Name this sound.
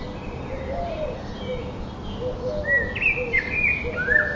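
birds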